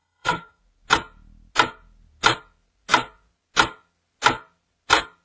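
Cardiaid AED's compression metronome ticking evenly, about three short clicks every two seconds, pacing chest compressions during CPR.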